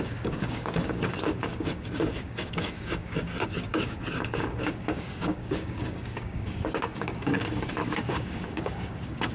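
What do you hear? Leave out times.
Stiff bristle brush scrubbing and scraping dried mud-nest debris off a TV's sheet-metal back panel, in many short, irregular scratchy strokes.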